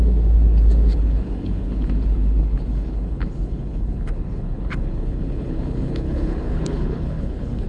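A steady low rumble with scattered small clicks and smacks from a kitten chewing rice close to the microphone.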